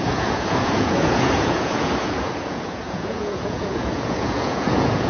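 Sea waves breaking and washing over shoreline rocks, a steady rushing surf that swells about a second in, then cuts off suddenly near the end.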